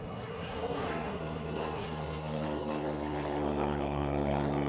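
Stearman biplane's radial engine and propeller running with a steady drone as it flies by low, growing steadily louder as the plane comes closer.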